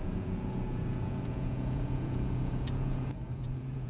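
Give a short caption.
Gasoline car driving, its engine hum and road rumble heard from inside the cabin.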